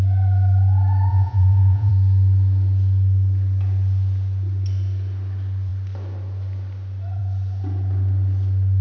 Cesena FC, Italia - sound demapping
grafic EQ and feedback in bad acoustic situation